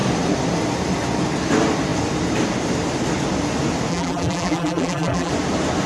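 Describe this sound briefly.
Industrial hot-air popcorn production line running: steady, loud machinery noise from its motors and blowers.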